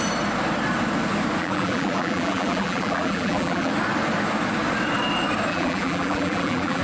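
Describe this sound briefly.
Beijing subway train standing at an underground platform amid steady station noise.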